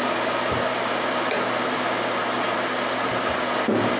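A few light clicks and knocks of kitchen items being handled beside a saucepan, a sharp click about a second in and a duller knock near the end, over a steady low hum.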